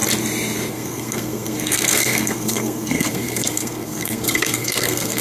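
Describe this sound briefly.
Gelatin mixture poured from a cup into a silicone donut mold: a faint trickle with small drips and splashes, scattered soft clicks, over a low steady hum.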